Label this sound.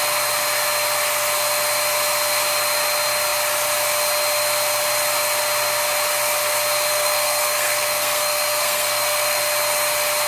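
paint sprayer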